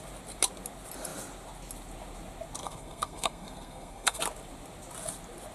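A handful of light clicks and scrapes from a small screwdriver prying at the plastic housing and circuit board of an LED lamp being taken apart.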